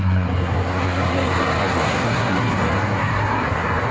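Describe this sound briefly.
Road traffic noise with a 1988 Porsche 944 driving past close by.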